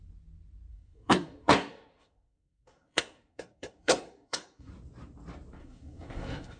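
Plastic film lid of a microwave ready-meal tray being stabbed through, giving sharp pops: two about half a second in, then five more in quick succession a couple of seconds later, followed by rustling as the tray is handled.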